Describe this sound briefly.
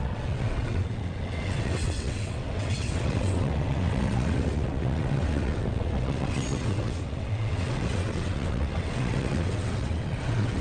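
Double-stack intermodal well cars rolling past: a steady heavy rumble of steel wheels on the rail, broken by irregular clacks as the wheelsets cross rail joints.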